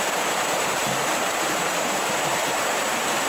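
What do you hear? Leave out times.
Steady rushing of flowing water, even and unbroken, with a thin, steady high tone above it that steps slightly in pitch a couple of times.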